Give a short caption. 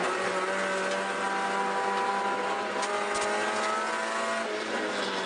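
Mazda Miata race car's four-cylinder engine heard from inside the cockpit at racing speed, its pitch climbing and falling back several times as it pulls through the revs, over wind and road noise.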